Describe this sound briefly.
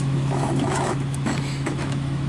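Front-loading garbage truck working a dumpster.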